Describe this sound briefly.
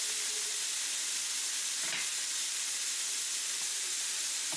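Chicken wings deep-frying in an electric deep fryer.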